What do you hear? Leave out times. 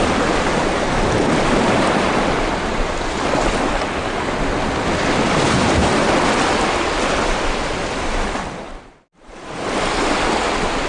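Small waves breaking and washing up on a sandy shore.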